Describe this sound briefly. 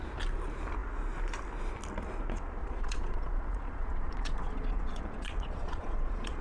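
Close-miked mouth sounds of a person eating boiled pork ribs: chewing and biting on the meat.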